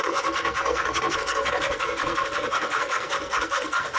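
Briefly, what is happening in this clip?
Raw carrots being grated by hand on a stainless steel box grater.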